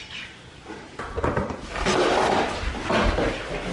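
Sock-footed steps brushing and sliding across a hard wood-look floor, starting about a second in, with rumble from a handheld camera being carried.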